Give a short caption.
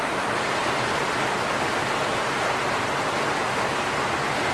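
Steady rain falling, a dense, even hiss with no single drops or gusts standing out.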